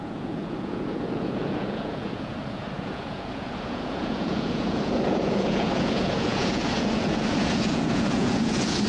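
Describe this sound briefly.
Double-headed steam train, two BR Standard 'Britannia' class Pacifics hauling carriages, passing at speed. The sound grows as the train approaches and turns into a fast clatter of wheels over the rails.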